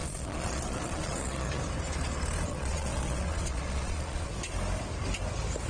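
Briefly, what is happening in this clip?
Mahindra 585 DI tractor's diesel engine running steadily, loud and close up, with a trolley loaded with soil.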